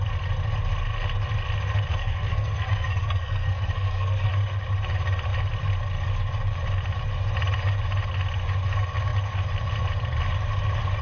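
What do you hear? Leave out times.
Chevrolet Camaro's engine and drivetrain heard from inside the cabin.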